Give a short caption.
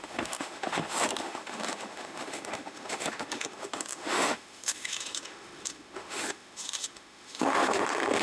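Plastic parts bag crinkling and rustling as small spare propellers are handled and taken out.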